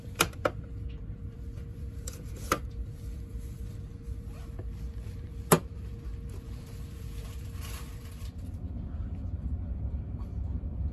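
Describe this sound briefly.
Plastic seatback tray table on a train seat being unlatched and folded down.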